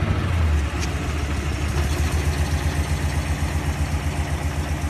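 1968 Oldsmobile 442's 400 cubic-inch V8 idling on its stock, non-aggressive exhaust, a steady low rumble with an even pulse.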